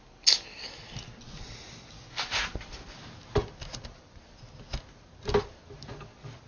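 Scattered handling knocks and clicks, the loudest a sharp knock about half a second in, with further clicks near the middle and toward the end.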